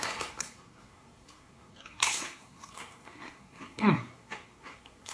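A few scattered crunches of a pumpkin corn chip being bitten and chewed, with the chip bag crackling between them.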